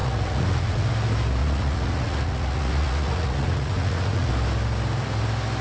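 Large waterfall rushing steadily, a continuous dense hiss of falling water, over low deep tones that shift pitch every second or two.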